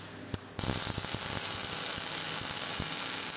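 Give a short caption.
MIG welding arc crackling as an orbital welder runs a bead around a tube-to-connector joint.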